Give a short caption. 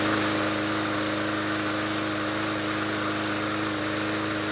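2016 Yard Machines 20-inch push mower's overhead-valve engine starting: a few clicks and rattles.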